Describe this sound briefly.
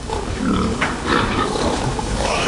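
Pigs squealing and grunting.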